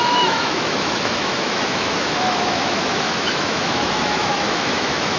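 Steady rushing of the Bhote Koshi river's white-water rapids far below. A few faint drawn-out calls rise over it at the start, in the middle and near the end.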